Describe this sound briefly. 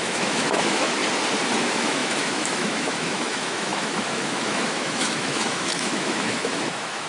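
A steady rush of water, with a few sharp cracks as a charred bamboo cooking tube is pried and split open by hand.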